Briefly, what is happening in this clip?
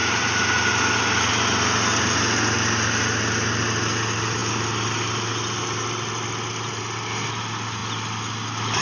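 Kubota SR55 crawler combine harvester running steadily, its engine and machinery making a continuous even sound as the header cuts standing rice.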